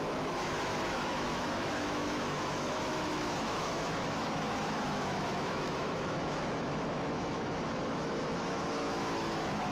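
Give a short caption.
Several small dirt-oval champ kart engines racing together, loud and continuous, their pitches rising and falling as the karts accelerate, lift for the turns and pass.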